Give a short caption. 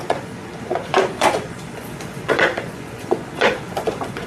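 Cardboard toy box being opened by hand: scattered sharp clicks and crackles of cardboard and plastic packaging.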